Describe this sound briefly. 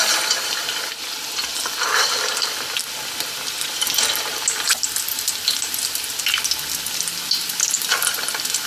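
Spoonfuls of fish paste deep-frying in vegetable oil heated to about 170 °C in a small iron wok.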